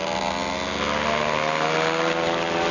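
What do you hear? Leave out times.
Paramotor engine droning overhead.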